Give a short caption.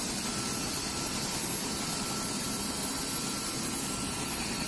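Bell 206 helicopter's turboshaft engine and rotor running steadily.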